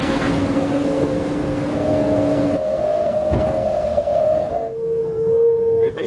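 Racing yacht driving fast through waves: rushing, splashing water with a steady humming whine from the boat that steps up in pitch about halfway through and drops again near the end.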